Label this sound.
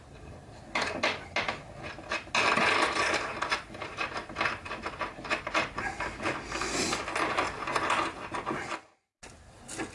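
power tools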